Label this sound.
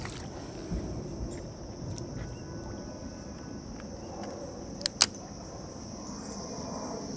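insects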